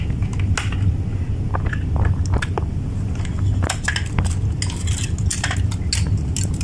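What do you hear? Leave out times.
Scattered small clicks and taps of hand-wiring a red plastic fire alarm break-glass call point: a screwdriver working its wire terminals and the wires and housing being handled, over a steady low hum.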